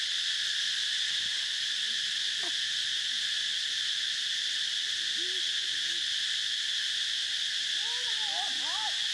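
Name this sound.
insects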